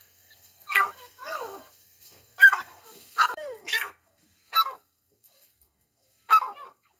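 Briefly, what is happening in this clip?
Francolins (teetar) calling.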